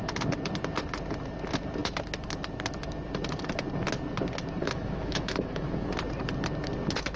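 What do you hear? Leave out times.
Wood campfire crackling, with many irregular sharp pops and snaps.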